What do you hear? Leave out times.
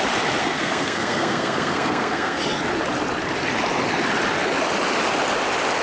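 Small waves breaking and washing up a sandy beach at high tide, a steady rushing wash of surf.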